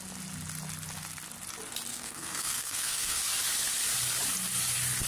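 Chopped onions and tuna frying in a stainless steel pan with a steady sizzle. About two and a half seconds in, water is poured from a glass into the hot pan and the sizzle turns into a much louder hiss.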